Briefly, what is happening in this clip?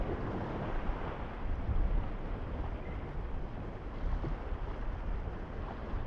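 Wind buffeting the microphone over the steady wash of ocean surf breaking on a rock jetty.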